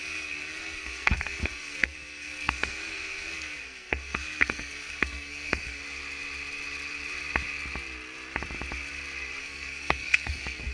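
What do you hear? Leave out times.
Dirt bike engine running under load, its pitch rising and falling with the throttle, with frequent sharp knocks and rattles.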